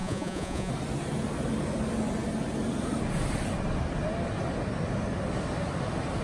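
Steady, even din of a busy machine-tool trade-show hall, with a 5-axis CNC machining centre running behind its closed enclosure.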